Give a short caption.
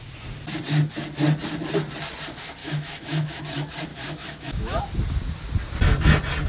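The wood of a boat hull being worked by hand in quick, even back-and-forth strokes, like a hand saw or plane.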